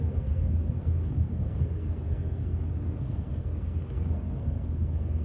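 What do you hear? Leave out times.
Low, steady drone of a Scania K360 coach's 13-litre DC13 inline-six turbo-diesel under way, mixed with tyre and road rumble, heard from inside the driver's cab.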